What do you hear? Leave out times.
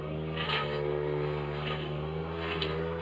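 Backpack brush cutter engine running at high revs.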